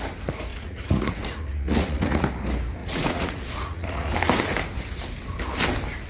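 Footsteps with rustling and crackling of dry, overgrown shrubs and brambles as someone pushes through them, in irregular surges.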